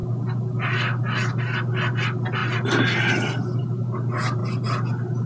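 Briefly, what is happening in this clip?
Cotton swab and fingertips rubbing across an oil-painted canvas, wiping paint off the underpainting.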